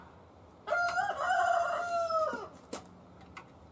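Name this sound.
rooster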